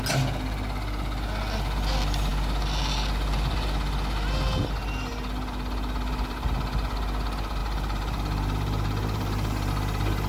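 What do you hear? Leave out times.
Diesel engines of a Mahindra tractor idling and a Tata Hitachi EX70 excavator digging, running steadily.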